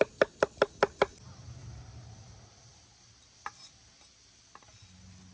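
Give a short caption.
Kitchen knife chopping cucumber on a wooden cutting board.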